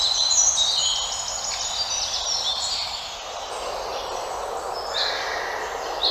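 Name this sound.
bird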